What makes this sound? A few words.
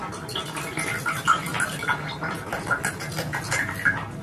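pouring liquid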